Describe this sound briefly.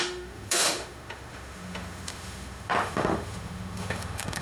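Metal hand tools and bolts clinking and knocking against a scooter's engine casing in sharp, irregular clanks.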